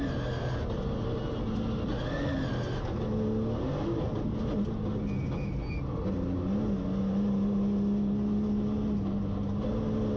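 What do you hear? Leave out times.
Rally car engine heard from inside the cabin at speed, its pitch repeatedly rising under acceleration and dropping back at gear changes and braking.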